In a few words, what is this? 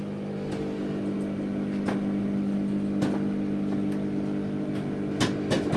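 popcorn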